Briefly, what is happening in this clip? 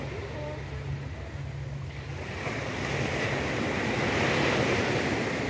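Small waves breaking and washing up on a sandy beach.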